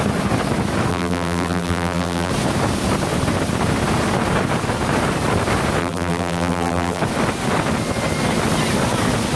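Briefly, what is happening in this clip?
Motorboat engine running steadily under way, with water rushing along the hull and wind buffeting the microphone.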